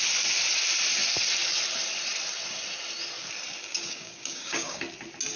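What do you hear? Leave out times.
Potatoes and papaya frying in spiced oil in a kadai, sizzling steadily.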